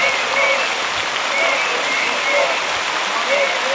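Fountain jets spraying and splashing into a pool, a steady rush of water, with distant voices over it.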